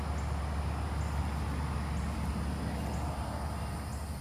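Outdoor yard ambience: a steady low rumble with a faint, high insect chirp repeating about once a second.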